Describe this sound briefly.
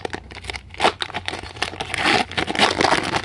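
Foil wrapper of a trading-card pack being torn open and crinkled by hand.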